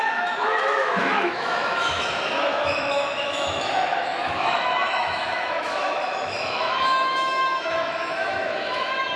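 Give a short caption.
Basketball game in play in a large gym: the ball bouncing on the hardwood court amid indistinct voices of players and spectators, all echoing in the hall.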